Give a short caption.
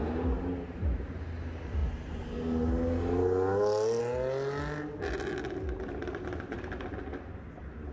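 A motor vehicle's engine revving up as it accelerates.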